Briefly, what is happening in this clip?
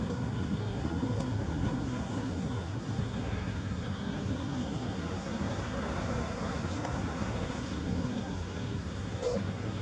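Steady outdoor traffic noise.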